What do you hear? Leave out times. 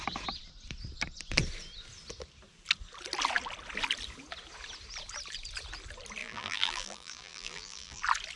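Kayak paddle dipping and splashing through the water, stroke after stroke at an uneven pace, with water trickling off the blade.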